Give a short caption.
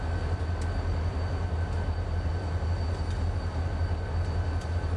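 Freight train rolling past: a steady heavy rumble from the cars, with scattered clicks from wheels over rail joints and a faint, steady high-pitched ring from the wheels.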